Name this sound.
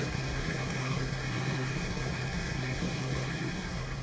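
machine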